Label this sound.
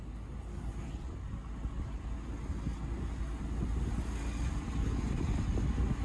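vehicle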